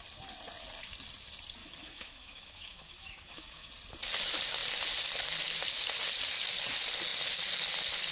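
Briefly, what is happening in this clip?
Turmeric-coated mrigal carp pieces sizzling loudly as they fry in oil in an iron kadai, with occasional scrapes of a steel spatula.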